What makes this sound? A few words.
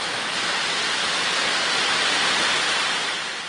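rainstorm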